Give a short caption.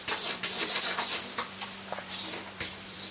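A cat's paws batting against a sliding glass door.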